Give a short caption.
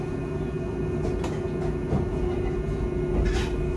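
A Hankai Tramway streetcar coming to a halt.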